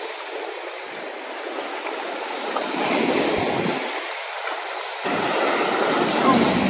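Ocean swell surging and washing over a rock platform. The wash builds about two and a half seconds in, eases, then surges in again suddenly about five seconds in.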